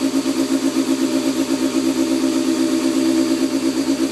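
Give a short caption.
Honda CB600F Hornet's inline four-cylinder engine idling steadily through an Akrapovic GP titanium slip-on exhaust, with an even pulsing throb.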